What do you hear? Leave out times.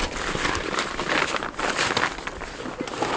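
Rustling and crinkling of rucksack and stuff-sack fabric as hands rummage inside the bag, with many small scrapes and ticks.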